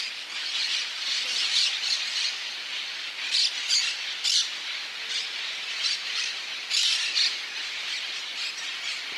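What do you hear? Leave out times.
Black-necked stilt calling.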